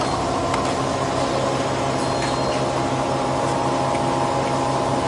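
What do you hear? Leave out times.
Automatic tissue-paper feeding machinery running with a steady, even hum.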